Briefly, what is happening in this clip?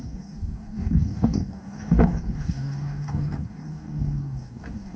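Water slapping against the hull of a small boat drifting at sea, with wind on the microphone and scattered knocks and rustles as a fish is handled in a cloth.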